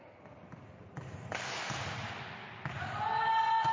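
A volleyball is struck and bounces on a wooden court, giving a few sharp thuds that echo in a large gym hall. Players' voices call out, with one held call near the end.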